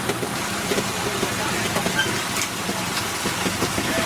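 Trials motorcycle engine running at low revs as the bike is ridden slowly over rocks, with a few short clicks.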